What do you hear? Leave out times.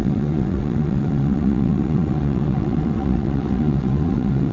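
Steady cabin noise of a jet airliner in cruise flight: an even, low rush of airflow and engines, with a faint steady hum above it.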